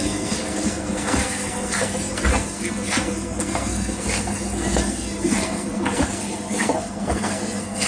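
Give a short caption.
Gloved hands kneading and squeezing a large batch of wet minced meat in a plastic tub: irregular squelching and slapping. A steady low hum runs underneath.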